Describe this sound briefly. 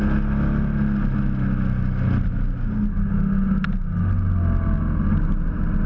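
Motorcycle engine heard on board the moving bike, its pitch rising and falling several times with the throttle through the bends, over a steady rush of wind noise.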